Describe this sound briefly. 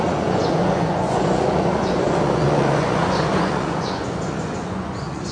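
Steady buzzing hum of bees.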